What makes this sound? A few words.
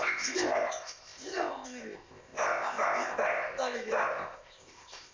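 dog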